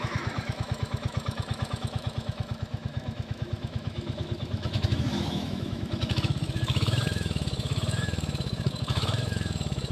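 Royal Enfield Hunter 350's single-cylinder engine idling with an even, rapid beat, getting louder for a few seconds midway. It carries a noise that comes on after a ride of 15–20 km, which the owner thinks may be tappet noise but cannot confirm.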